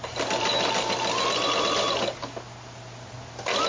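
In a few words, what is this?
sewing machine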